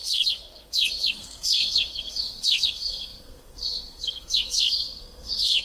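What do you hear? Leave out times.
A bird chirping: a steady run of short, high chirps, often in pairs.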